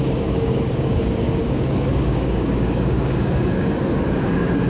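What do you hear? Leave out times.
Kawasaki M8 electric multiple-unit train standing at the platform, its onboard electrical equipment giving a loud, steady hum.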